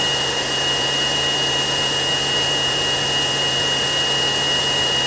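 xTool D1 Pro diode laser engraver running while engraving bare stainless steel. It makes a steady high-pitched whine over a low hum and hiss, and the whine settles in pitch right at the start.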